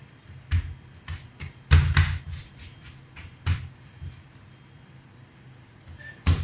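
Soft thuds and pats of hands folding a sheet of laminated croissant dough on a stone countertop. Scattered knocks as the dough layers are laid down and pressed, the loudest about two seconds in and another cluster near the end.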